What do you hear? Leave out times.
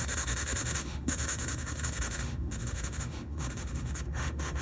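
Sharpie permanent marker shading on paper in quick back-and-forth strokes, a continuous rubbing of the felt tip on the page. It breaks off briefly now and then as the tip lifts.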